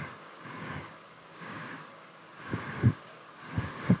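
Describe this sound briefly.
Hair dryer running, a steady hissing whir that swells and fades slightly.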